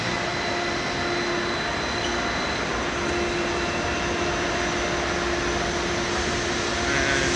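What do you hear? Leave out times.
Deutsche Bahn ICE high-speed train standing at the platform, giving off a steady electrical hum with several held tones over a constant rushing noise, neither rising nor falling.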